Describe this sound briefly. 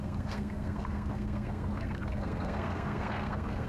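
A steady low engine hum, with a few soft splashes of water now and then.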